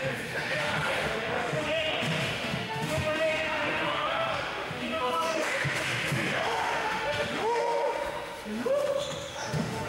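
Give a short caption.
Balls bouncing repeatedly on a gym floor as players dribble while running, amid a group of young people shouting and talking over each other, all echoing in a large sports hall.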